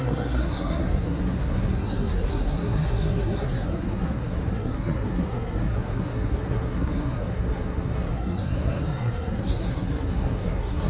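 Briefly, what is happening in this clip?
Town street ambience: a steady low rumble of traffic with birds chirping now and then.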